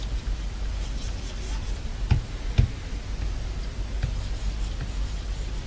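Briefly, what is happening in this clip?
A pen writing and tapping lightly on a desk surface.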